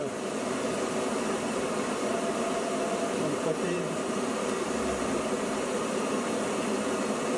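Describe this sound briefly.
A bandsaw running steadily while wood is cut into strips and pieces for a jig.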